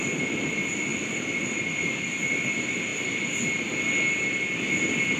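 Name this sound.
propeller aircraft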